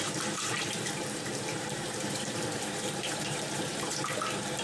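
Wire whisk stirring a thin roux of butter, flour and water in a stainless steel saucepan: a wet swishing with irregular clicks of the wires against the pot. The sauce is being whisked continuously so it turns smooth.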